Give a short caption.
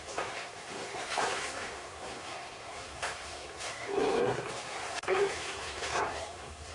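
Scattered knocks and clatters of household movement, like cupboards or doors handled.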